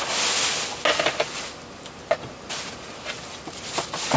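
A thin plastic bag rustling and crinkling as it is handled. A sharp click comes about a second in, with a few lighter clicks and taps after it and again near the end.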